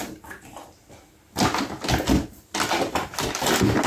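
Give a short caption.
Groceries and their packaging being handled and rummaged through: a few faint clicks.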